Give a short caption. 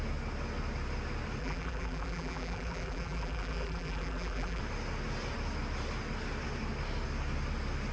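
Military LMTV truck's diesel engine running steadily as the truck reverses slowly, a deep even drone heard from inside the cab.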